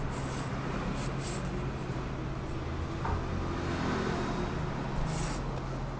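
A metal ring cutter pressed down through rolled dough onto a floured table, making short scraping swishes a few times, over a steady low hum.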